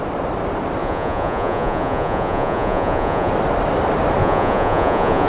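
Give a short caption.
Outdoor nature ambience fading in from silence: a steady rushing noise.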